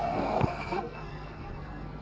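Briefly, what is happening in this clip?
A man snoring loudly.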